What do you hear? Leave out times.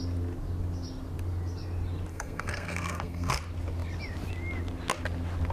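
Remington Express spring-piston air rifle being handled and fired.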